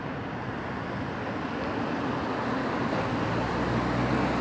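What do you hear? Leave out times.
Wind rushing over the microphone and road noise from riding an electric bike along a road with traffic, the noise slowly getting louder.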